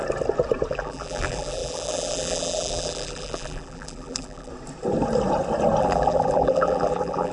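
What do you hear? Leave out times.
Scuba diver breathing through a regulator.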